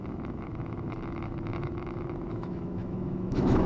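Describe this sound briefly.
Car driving on a mountain road: a steady low engine hum with road noise.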